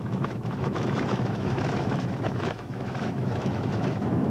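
A vehicle's engine runs with a steady low rumble while wind buffets the microphone.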